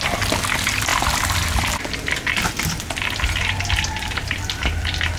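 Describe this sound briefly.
Hot oil sizzling and crackling in a wok as a whole snakehead fish deep-fries.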